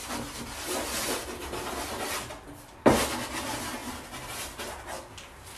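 A Derwent XL white charcoal block dragged and scratched across a wax-coated plywood panel, in two bouts that each begin with a sharp knock of the block against the board, at the start and about two and a half seconds in, and trail off as the stroke goes on.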